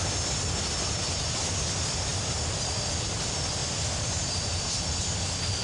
Shangying Street, Xiangshan District, Hsinchu City, Taiwan - Insects at Grasslands Meadow
Cicadas and other insects in the meadow area, at the southeast end of Grasslands park. Some insects occasionally make a high-pitched chiming sound. Stereo mics (Audiotalaia-Primo ECM 172), recorded via Olympus LS-10.
10 August, ~19:00